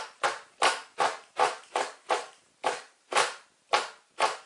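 Pull-start cord of a 1/16 nitro RC car's glow engine being yanked over and over, about two to three pulls a second, each a sharp zip that quickly dies away. The engine turns over but does not catch.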